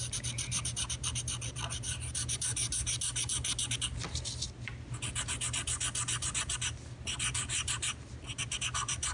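Felt-tip marker scribbling back and forth on paper in quick, even strokes, about five a second, with a few short pauses.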